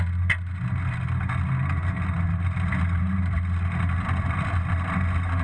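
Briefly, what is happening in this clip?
Steady rumble of wind and tyre noise from a bicycle on the move.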